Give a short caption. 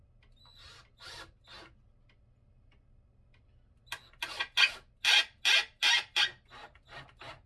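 Cordless drill run in short bursts, its bit grinding into the workpiece: a few bursts.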